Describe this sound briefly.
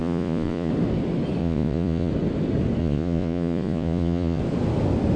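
Steady low rumble of wind buffeting the microphone, mixed with the wash of ocean surf.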